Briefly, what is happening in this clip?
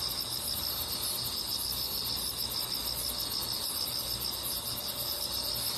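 Night chorus of crickets chirping: a steady, rapid pulsing trill with a higher continuous buzz above it, over a low steady hum.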